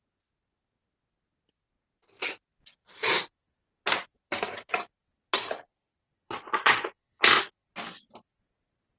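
Pencil writing on paper, a series of about ten short scratching strokes that begin about two seconds in.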